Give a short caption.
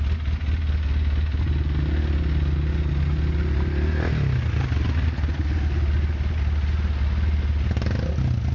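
Off-road vehicle engines running close up as a loud, steady low drone.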